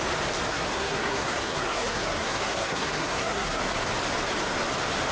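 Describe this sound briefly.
Steady rain falling, an even hiss of many drops.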